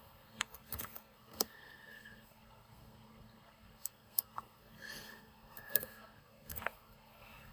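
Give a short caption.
Computer mouse clicks and keyboard keystrokes: about a dozen short, sharp clicks, scattered singly and in small clusters, as values are clicked into and typed into fields.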